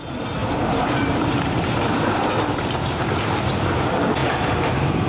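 Hydraulic excavator demolishing brick buildings: the machine running while its bucket breaks and scrapes brick and concrete and rubble clatters down, a dense, steady din that starts about a third of half a second in.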